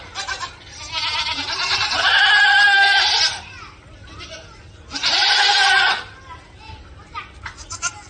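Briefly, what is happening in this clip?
A goat screaming.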